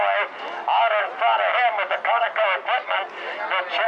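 A man's voice calling the race over a loudspeaker, thin and tinny, the words indistinct. It runs without a break.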